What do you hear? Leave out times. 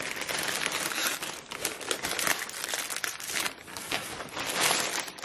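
Plastic mailer bag crinkling and rustling continuously, in dense crackles, as hands reach inside it and handle the cardboard box packed within.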